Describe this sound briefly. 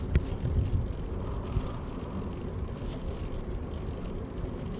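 A YouBike public bicycle being ridden along a paved path: a steady low rumble of wind and rolling noise.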